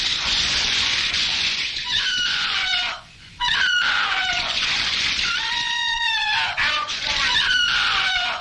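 Bathwater splashing hard in a tub as someone scrubs with a brush. Over it, repeated high-pitched squealing calls glide down in pitch.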